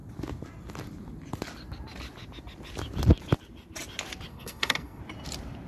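Footsteps of a person walking across paving slabs and onto grass, irregular scuffs and clicks, with one loud low thump about halfway through.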